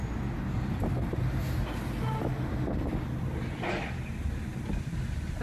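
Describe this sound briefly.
Steady low rumble of engine and road noise inside a moving Fiat taxi's cabin.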